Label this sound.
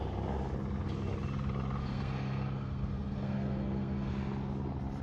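vehicle engine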